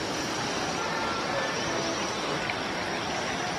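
Steady outdoor background ambience: an even hiss with a few faint short chirps.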